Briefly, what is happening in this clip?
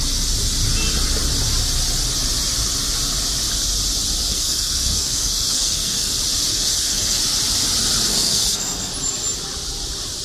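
Cicadas buzzing in a loud, steady, high-pitched chorus over low street rumble.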